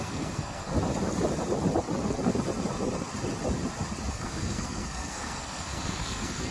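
Wind buffeting the microphone in uneven low gusts, over the steady wash of sea surf on the rocks.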